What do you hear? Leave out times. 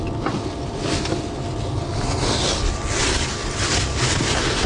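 Plastic bags rustling and crinkling in irregular crackles as litter is handled and bagged, over a steady low rumble of wind on the microphone.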